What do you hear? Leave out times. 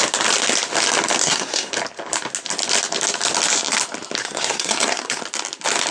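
Plastic snack bag of Yuki no Yado rice crackers crinkling and crackling in rapid, uneven bursts as it is handled and pulled open by hand.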